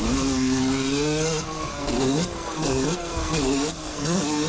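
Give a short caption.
2003 Yamaha YZ125's single-cylinder two-stroke engine at full riding revs, its pitch climbing and dropping again and again as the throttle is opened and rolled off.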